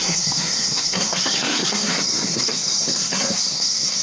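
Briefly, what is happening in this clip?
Crickets chirring steadily.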